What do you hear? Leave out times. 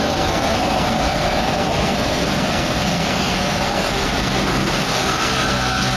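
Heavy rain pouring down on a wet street, a loud steady hiss of downpour that does not let up.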